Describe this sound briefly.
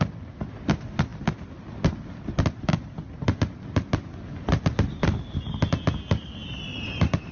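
Fireworks display.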